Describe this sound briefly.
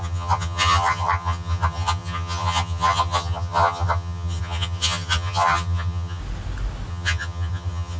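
Irregular clicks, taps and small plastic rattles of hands wiring a plastic wall switch, with clusters of busier handling noise. These include a red wire being stripped with an automatic wire stripper and a screwdriver working at the switch terminals.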